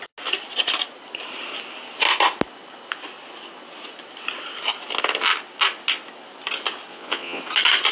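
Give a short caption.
Light plastic clicks and knocks as the outer shell of a Seagate GoFlex Desk enclosure is tapped and worked loose from the bare hard drive inside. They are scattered.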